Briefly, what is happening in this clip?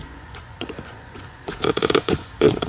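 Close handling noise.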